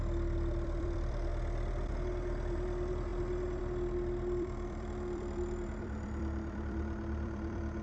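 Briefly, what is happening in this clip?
Caterpillar 246C skid steer's diesel engine running steadily while it works its pallet forks under and lifts a stack of lumber, its pitch shifting a few times as the load and engine speed change.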